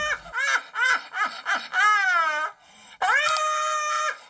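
A woman's shrieking, high-pitched laughter: a long held squeal, a run of short hooting yelps, then a second long squeal about three seconds in, followed by more short yelps.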